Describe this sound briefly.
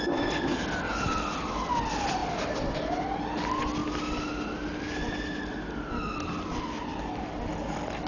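Emergency-vehicle siren wailing.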